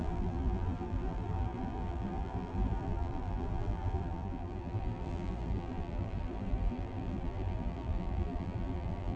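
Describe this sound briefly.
Steady low rumble of road vehicles idling, queued at a level crossing's red lights.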